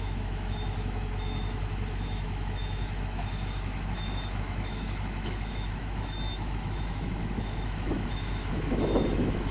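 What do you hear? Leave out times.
Komatsu excavator's diesel engine running steadily under load while a backup-type alarm beeps at an even pace as the machine tracks onto the truck.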